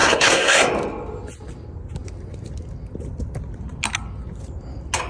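Cordless impact driver backing out screws from the sheet-metal top panel of an HVAC condenser: a loud burst of driving in the first second, then shorter bursts about four and five seconds in.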